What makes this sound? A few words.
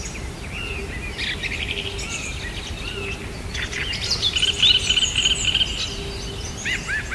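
birds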